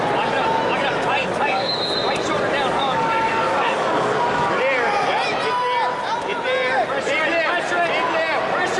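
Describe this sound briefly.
Many voices shouting and calling out over one another across a large arena: spectators and matside coaches yelling during a wrestling bout.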